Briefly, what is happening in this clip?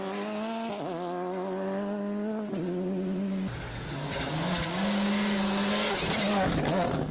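VW Polo GTI R5 rally car's turbocharged four-cylinder engine accelerating hard on a gravel stage, its note climbing in pitch and dropping back at each upshift, with tyre and gravel noise.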